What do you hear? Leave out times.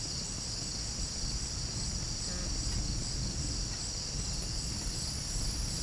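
Night insect chorus: crickets trilling steadily.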